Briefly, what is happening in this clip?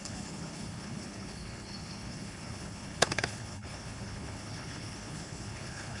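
Outdoor ambience: a steady low rumble under a faint, even high-pitched insect drone.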